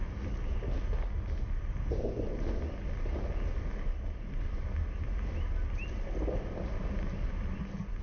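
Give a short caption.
Erupting Kīlauea lava fissure.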